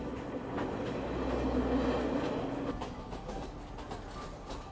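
Passenger train running along the line, heard from on board: a steady rumble of wheels on rails with faint clicks.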